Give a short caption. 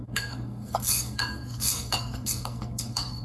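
Whole dry spices dropped into an empty nonstick pan: separate light clicks and clinks.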